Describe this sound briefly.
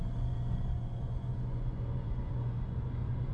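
Honda Civic Si's 2.0-litre i-VTEC four-cylinder engine heard from inside the cabin while driving, with road noise. The engine note holds steady.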